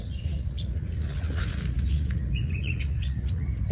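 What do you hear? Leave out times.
Wild birds chirping and calling, many short chirps, over a low rumble of wind on the microphone.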